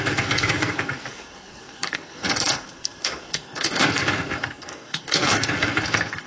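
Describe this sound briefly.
Aprilia SR50R scooter's carburetted 50cc two-stroke engine being started from cold in snow. A long string of clicks and knocks.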